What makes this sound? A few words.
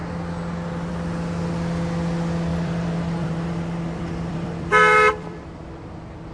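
car horn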